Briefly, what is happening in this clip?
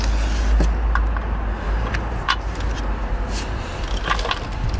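Ratchet wrench and socket extension tightening an oil sump plug: scattered metallic clicks and clinks at irregular intervals.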